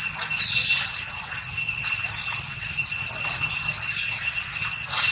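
Insects droning steadily at several fixed high pitches, with a few short, louder noises near the end.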